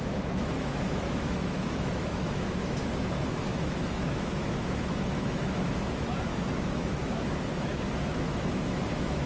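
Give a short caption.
Steady, loud rushing noise of a working fireground: fire engines running beside a large burning building, with no single sound standing out.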